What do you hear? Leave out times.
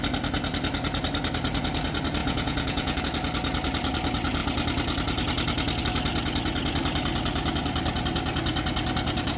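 John Deere Model R's big-bore two-cylinder diesel engine working hard under load while pulling a weight-transfer sled: a steady, rapid run of evenly spaced exhaust beats.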